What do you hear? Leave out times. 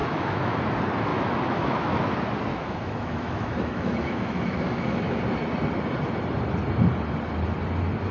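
Road traffic passing along a city street: a steady rumble and tyre noise.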